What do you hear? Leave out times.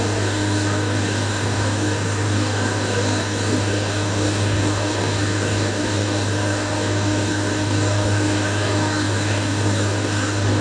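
Sugar pulverizer running steadily while grinding granulated sugar into fine powder: a constant low motor hum under an even whirring rush of the mill and its air stream.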